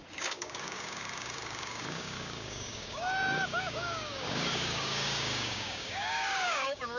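Cruiser motorcycle engine running as the bike rides up and slows to a stop, its revs rising and falling. A man's voice calls out over it several times, about halfway through and again near the end.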